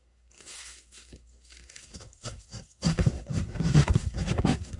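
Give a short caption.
Irregular bursts of crinkling and rustling from a plastic sheet being handled against the phone, mixed with the scraping of a woodcut carving chisel gouging into a wooden block.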